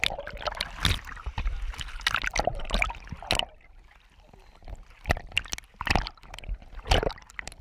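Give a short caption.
Scuba diver breathing underwater through a regulator.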